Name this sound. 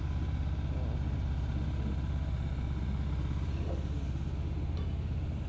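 motor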